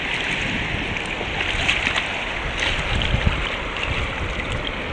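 Shallow seawater surging and sloshing over the rocks at the shoreline, a steady rushing noise, with wind rumbling on the microphone and a sharp click just after the start.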